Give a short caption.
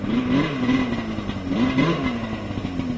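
Snowmobile engine running and revving up and down several times, its pitch rising and falling.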